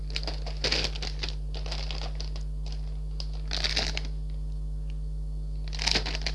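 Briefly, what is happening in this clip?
Clear plastic bags of model-kit runners crinkling as they are handled, in about six separate bursts with pauses between. A steady low hum runs underneath.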